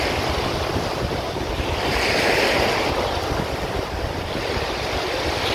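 Small ocean waves breaking and washing up the shore, the surf swelling and easing about every three seconds, with wind rumbling on the microphone.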